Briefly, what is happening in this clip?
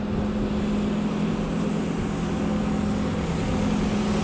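Road traffic heard from a bicycle.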